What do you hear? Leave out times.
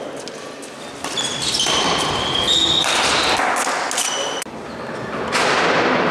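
Badminton rally: sharp racket hits on the shuttlecock, each ringing out in the large hall, with short high squeaks of shoes on the wooden court between them.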